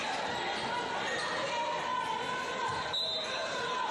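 Gym sound of a girls' basketball game: voices and shouts from the crowd and players echoing in the hall, with a brief high tone about three seconds in.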